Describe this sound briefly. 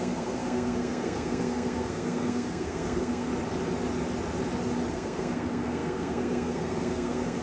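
Paint spray booth air handling running steadily: a constant hum under an even rush of air, with a gravity-feed spray gun's compressed air in use.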